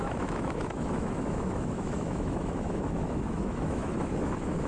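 Steady wind buffeting the microphone over the low rumble of a vehicle moving along a road.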